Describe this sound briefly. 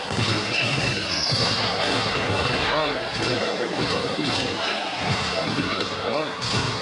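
A basketball bouncing repeatedly on an indoor court during a game, under steady spectator chatter echoing in a large gym.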